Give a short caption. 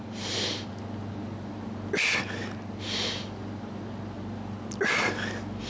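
A man breathing hard through seated dumbbell hammer-curl reps. Each lift brings a sharp, forceful exhale.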